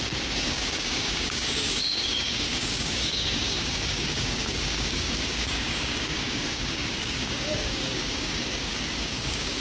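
Steady rain falling on a rainwater puddle and the wet path around it.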